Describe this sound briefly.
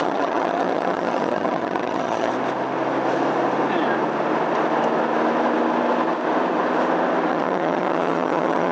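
Car interior driving noise.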